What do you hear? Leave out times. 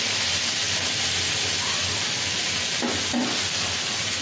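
Cauliflower and flat beans sizzling steadily in hot mustard oil in an aluminium kadai.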